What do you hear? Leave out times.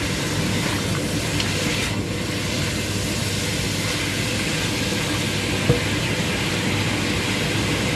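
Pork ribs, corn and bell pepper sizzling steadily in a frying pan, with a metal spatula clicking and scraping against the pan now and then as the food is stirred.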